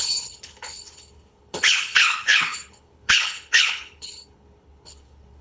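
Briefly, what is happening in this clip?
Small Pomeranian dog barking in short, sharp, high-pitched yaps, mostly in pairs, about six in all, at the closed front door after being left home alone.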